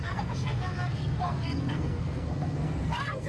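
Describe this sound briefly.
Loud, steady low rumble of a large vehicle's engine, with voices and shouts over it.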